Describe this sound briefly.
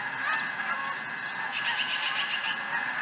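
A flock of geese honking continuously, a dense clamour of overlapping calls.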